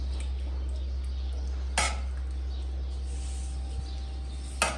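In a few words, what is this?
dishes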